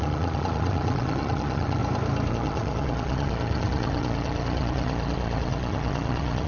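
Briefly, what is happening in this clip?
Ford 1910 compact tractor's three-cylinder diesel engine running steadily as the tractor drives, heard from the driver's seat: a loud, even, low-pitched engine sound that holds constant throughout.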